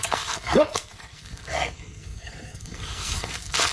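A short spoken command about a second in. After it come faint footsteps and rustling on dry leaves and dirt.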